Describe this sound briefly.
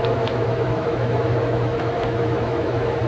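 A steady background hum and hiss. Over it, small clusters of faint short clicks as keys on a GW Instek GSP-730 spectrum analyzer's front panel are pressed.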